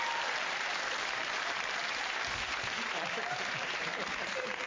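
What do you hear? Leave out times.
Studio audience applauding.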